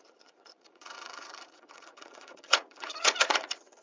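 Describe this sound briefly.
Metal parts of a kayak roof rack and its bolts clinking and knocking as they are fitted together by hand: an irregular series of clicks and taps.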